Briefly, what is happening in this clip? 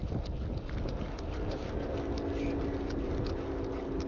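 Wind buffeting the microphone in a steady low rumble.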